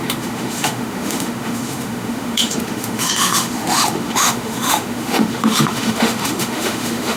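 A person biting and chewing food, with scattered short sharp clicks and crunches that come most often between about two and six seconds in.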